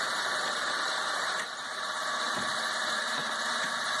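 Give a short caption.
Cordless drill running steadily as it drives the A-26 Invader's flap mechanism, raising the flap.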